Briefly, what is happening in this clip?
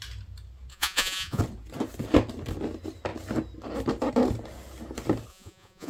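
Cardboard packaging of a speaker box being handled and opened: irregular rustling, scraping and sharp taps as the printed outer sleeve is worked off and the inner box flaps are folded open.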